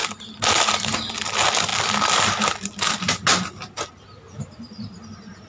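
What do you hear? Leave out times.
Thin clear plastic packaging bag crinkling and rustling as it is opened and a pair of children's leggings is pulled out.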